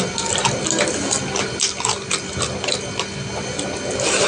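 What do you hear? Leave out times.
Close-up wet squelching and clicking of fingers mixing rice with curry gravy on a steel plate, mixed with chewing and lip smacks. Many short, sharp clicks run throughout.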